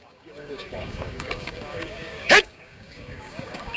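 Outdoor football practice ambience: a low bed of field noise and faint distant voices with scattered light clicks and knocks, broken about two and a half seconds in by one sharp, loud shouted "Hit!" starting a drill repetition.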